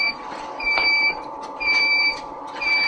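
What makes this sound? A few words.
medical alarm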